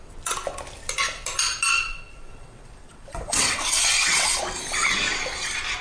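A metal spoon clinks and taps several times against a glass bowl as sugar is scraped out of it into a stainless steel pot. From about three seconds in, a steady swishing as the liquid in the pot is stirred.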